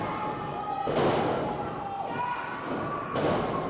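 Two heavy thuds on a wrestling ring, about two seconds apart, over shouting voices.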